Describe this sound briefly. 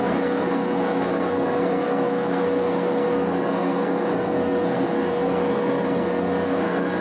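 Ventrac 4520 compact tractor's three-cylinder Kubota engine running steadily at working speed with the Tough Cut mower deck spinning, cutting through tall brush. An even, unchanging drone with a constant tone held throughout.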